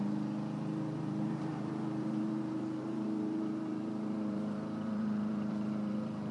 Moss Lane
grass cutting machine, cars, birds, bicycle